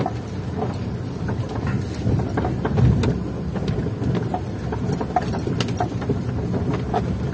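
Car cabin noise while driving slowly over a rough, unpaved sandy street: a steady low engine and tyre rumble with frequent light clicks and rattles from the bumpy surface.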